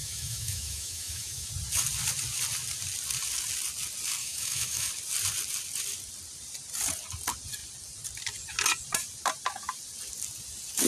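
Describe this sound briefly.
Dry bamboo leaves rustling and crackling as hands sort and crumple them on the ground.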